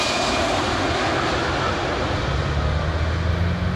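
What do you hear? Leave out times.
Air Force One, a Boeing 747 (VC-25A), passing low on final approach with its four jet engines running.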